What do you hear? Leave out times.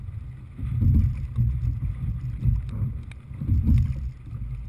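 Open-water rowing boat under way, oars working steadily.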